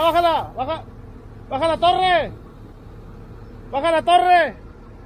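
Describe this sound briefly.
Heavy equipment diesel engine running steadily at low idle.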